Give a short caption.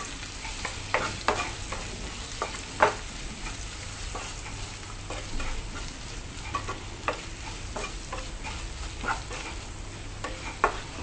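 Spatula faintly scraping and tapping against a nonstick pan while stirring sliced onion, capsicum and tomato with spice powders, in irregular strokes, over a faint hiss of frying.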